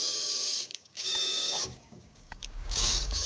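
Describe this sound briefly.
Cordless drill-driver driving screws into the edge of a composite panel, running in about five short bursts of motor whine with pauses between them.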